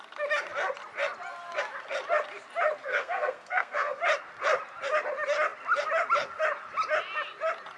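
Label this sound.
dog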